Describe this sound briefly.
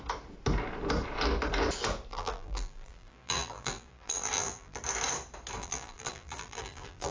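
Hand assembly of a belt sander attachment on a switched-off angle grinder: irregular knocks and clicks as a wooden drum and metal parts are fitted.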